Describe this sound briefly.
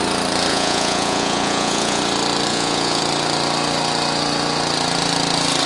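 Small gasoline engine running steadily.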